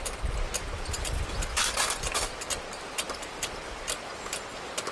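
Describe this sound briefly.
Wood campfire crackling: irregular sharp pops and clicks.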